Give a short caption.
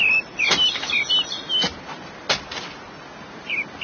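Small birds chirping in short, quick, repeated calls, in groups of three or four. Several sharp knocks or footfalls are scattered through.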